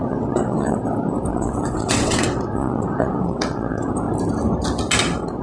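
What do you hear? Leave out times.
Clear plastic packaging crinkling and rustling as it is handled and pulled off a silicone pop-it bag.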